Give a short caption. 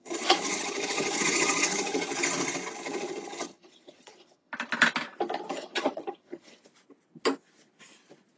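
Coping saw cutting the waste from dovetail joints in oak.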